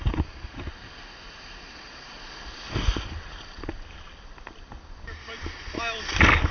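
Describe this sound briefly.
Surf and splashing water right at a camera held at the water's surface, with irregular loud whooshes and splashes as waves wash over the inflatable float, and voices and laughter breaking in now and then.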